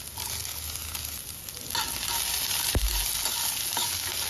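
Chopped vegetables sizzling in hot coconut oil in a kadai as they are stirred. The sizzle grows louder about two seconds in, and there is a single knock about three seconds in.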